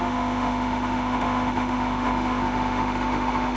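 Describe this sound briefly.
Capsule coffee machine's pump running with a steady hum while it pours a stream of frothy, milky coffee into a ceramic mug.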